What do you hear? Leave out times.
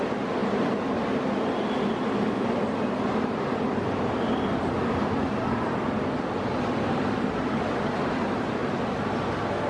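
Penang Hill funicular in operation: a Doppelmayr Garaventa car and its haul rope running on the incline track as the car pulls out up the hill. It makes a steady, loud mechanical rumble with a constant hum that doesn't change much.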